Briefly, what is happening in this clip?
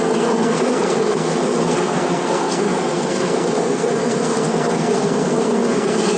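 A swarm of bees buzzing steadily, a dense drone.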